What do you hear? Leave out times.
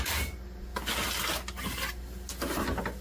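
A large plastic zip-top bag of oil-coated saltine crackers being turned over by hand.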